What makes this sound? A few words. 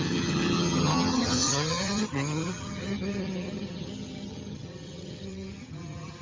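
dirt bike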